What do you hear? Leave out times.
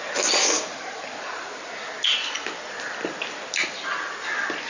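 Eating by hand from a steel plate.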